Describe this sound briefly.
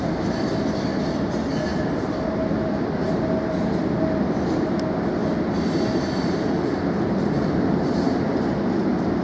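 Budapest tram rolling slowly around tight curves at a tunnel mouth, its wheels rumbling over the rails with thin, steady squeals at several pitches.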